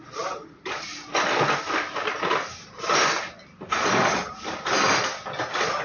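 Metal tools and parts clinking and rattling as they are handled on a workbench, in several irregular bursts.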